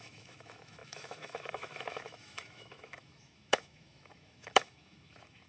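Gritty crackling of wet soil sliding off a plastic toy dump truck's tipped bed. Then come two sharp plastic clacks about a second apart as the bed is handled back down.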